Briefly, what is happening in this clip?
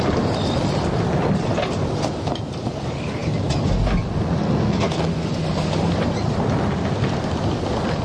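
Storm noise: a steady, loud rush of wind and rain over a low rumble.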